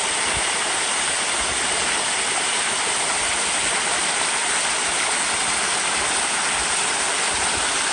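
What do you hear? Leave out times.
A rocky woodland brook rushing and splashing down small cascades between boulders, a steady rush of water.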